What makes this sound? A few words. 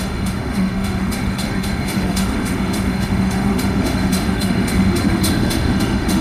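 freight train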